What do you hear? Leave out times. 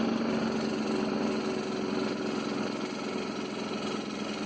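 Scroll saw running and cutting through a thin wooden board, a loud, steady mechanical buzz of the reciprocating blade.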